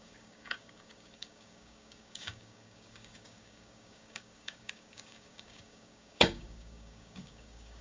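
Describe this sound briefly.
Sparse light clicks.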